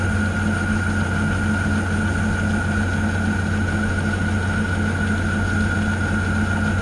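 Metal lathe running steadily while a boring tool feeds slowly under power feed into an aluminium bore: a steady high whine over a low hum.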